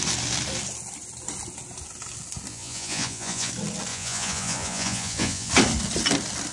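Meat skewers sizzling over a charcoal grill, a steady hiss. Two or three short pitched calls stand out about five to six seconds in.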